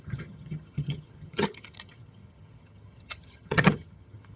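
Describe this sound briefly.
Scissors snipping thread and small craft items handled on a table: a few short clicks and taps.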